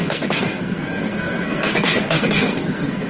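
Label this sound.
freight train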